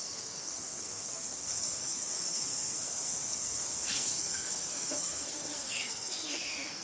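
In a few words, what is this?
insects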